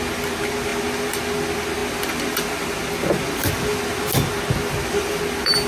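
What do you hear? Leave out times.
Scattered sharp clicks and clinks of metal parts knocking together as a black metal lift-kit strut spacer is handled on a diamond-plate metal bench and nuts are fitted to its studs.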